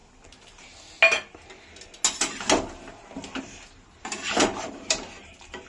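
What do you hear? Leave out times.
A metal spatula knocking, scraping and clattering against a metal kadhai as chicken pieces in masala are stirred.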